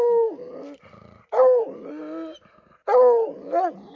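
Black-and-tan coonhound reared up against a tree trunk, barking treed: three long bawls about a second and a half apart, each dropping in pitch, with a short bark after the last. The treed bark signals a raccoon up the tree.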